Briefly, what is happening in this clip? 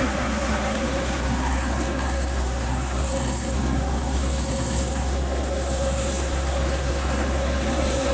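Water tanker truck's engine running steadily to drive its pump, while a high-pressure hose jet sprays water onto cobblestone pavement.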